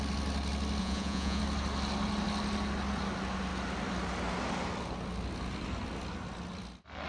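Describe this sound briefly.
Light single-engine airplane taxiing: a 1973 Cessna A185F's six-cylinder Continental engine and propeller running steadily at taxi power.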